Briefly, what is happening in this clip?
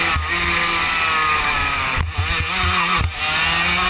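Kart engine heard from onboard, its pitch rising and falling again and again as the kart accelerates out of corners and slows into them, with a few short knocks along the way.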